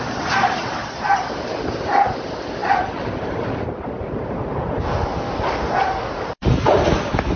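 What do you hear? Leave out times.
Typhoon wind and heavy rain as a loud, steady rushing noise.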